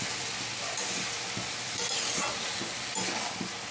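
Banana-flower curry with rice and spices frying in a kadai with a steady sizzle. A spatula stirs it, scraping and knocking against the pan a few times.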